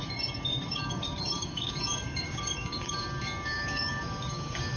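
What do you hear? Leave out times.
Metal wind chimes ringing.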